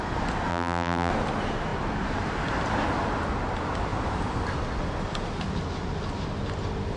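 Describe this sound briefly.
Steady road traffic.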